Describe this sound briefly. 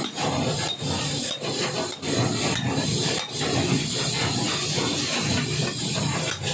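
Hammer blows on a bar held against a jaw coupling hub, driving the hub onto an electric motor's shaft: many sharp taps at an uneven pace over a steady hiss.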